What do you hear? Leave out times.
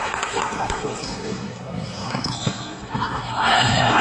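Basketball dribbled on a hardwood gym floor.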